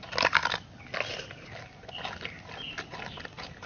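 Giant panda biting and chewing a bamboo shoot: crisp, irregular crunches, with a louder run of bites about half a second in.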